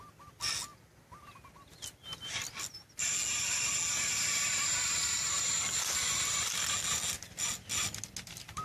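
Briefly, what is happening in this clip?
Spinning reel in a fight with a hooked arapaima: the drag buzzing as the fish pulls line off.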